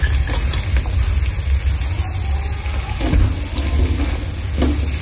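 Chopped onions frying quietly in butter in a pan, with a few light taps and scrapes of a spatula against the pan.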